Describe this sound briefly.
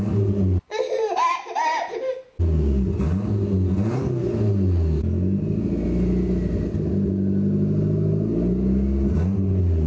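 Turbocharged Nissan KA24DET four-cylinder running, its throttle blipped several times so the pitch rises and falls back.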